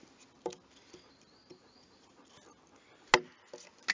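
Hatchet blade chopping into a small piece of wood held against a log: two sharp blows about two and a half seconds apart, the second the louder, with a few lighter knocks of wood on wood.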